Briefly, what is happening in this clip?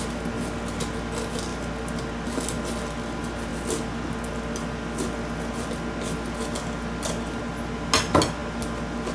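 Chef's knife cutting into a green bell pepper on a plastic cutting board, with scattered crisp cuts and crunches.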